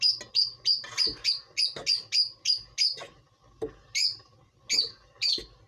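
A small bird chirping: a quick run of high, short chirps at about four a second, then a brief pause and a few slower single chirps.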